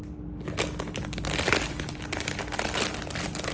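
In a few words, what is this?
plastic bag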